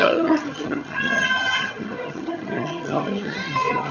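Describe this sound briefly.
Indistinct voices of a small group of people.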